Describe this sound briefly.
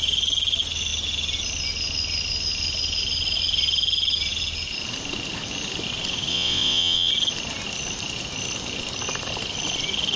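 Night insects calling.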